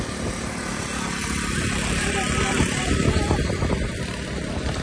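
Small motorcycle engines running as several riders travel along the road, under a steady rushing noise that grows a little louder toward the middle.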